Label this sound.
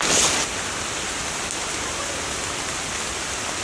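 rain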